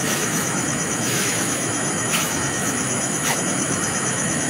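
Insects trilling steadily in a continuous high-pitched chorus, with two faint clicks about two and three and a half seconds in.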